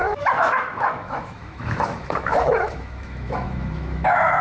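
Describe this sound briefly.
Dog barking and yipping in quick, uneven bursts at a stuffed toy tiger.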